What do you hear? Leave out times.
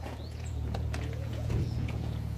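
Birds calling in short chirps over a steady low hum.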